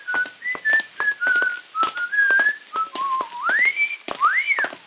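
A person whistling a tune, one clear note at a time, with two quick upward swoops in the second half.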